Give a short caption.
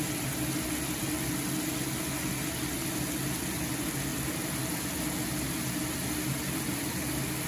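Chicken and tomato curry simmering in a stainless steel frying pan, under a steady low mechanical hum.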